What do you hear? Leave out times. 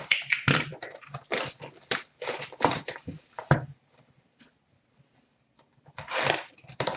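Packaging on a sealed box of Fleer Showcase hockey cards being torn and crinkled as the box is opened.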